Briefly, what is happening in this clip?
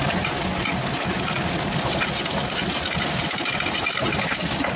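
A metal ladle and a spatula clicking and scraping against a shallow metal pot of rabokki as grated cheese is scraped in and broth is ladled over it.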